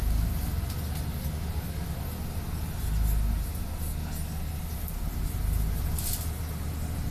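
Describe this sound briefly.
Steady low rumble of a bus's engine and running gear heard from inside the passenger cabin, with a few light clicks.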